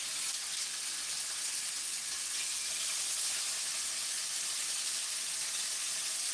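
Boneless pork chops sizzling in a frying pan of hot olive oil as they are laid in, a steady frying hiss.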